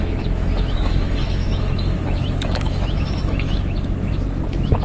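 Steady low outdoor rumble with many small birds chirping all through.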